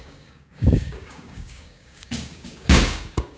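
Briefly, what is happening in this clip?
A series of irregular thumps and knocks at uneven intervals.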